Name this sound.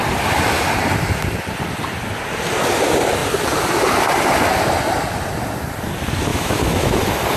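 ocean waves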